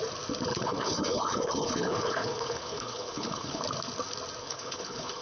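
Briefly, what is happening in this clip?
Underwater reef sound picked up by a camera under water: a steady rush of water dense with fine crackling.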